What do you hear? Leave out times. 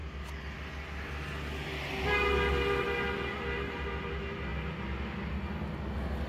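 Road traffic: a heavy vehicle's engine rumbles by.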